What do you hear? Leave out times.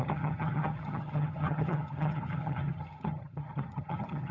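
Water rushing and splashing along the nose of a stand-up paddleboard as it rides a wave, heard close up from a camera mounted on the board, with some wind on the microphone.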